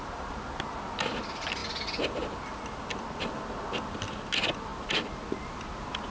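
Steady faint hiss with a few scattered sharp clicks, the two loudest about four and five seconds in.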